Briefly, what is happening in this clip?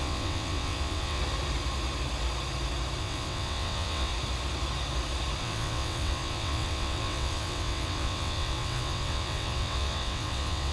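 Cessna 172's piston engine and propeller droning steadily in cruise flight, heard inside the cockpit.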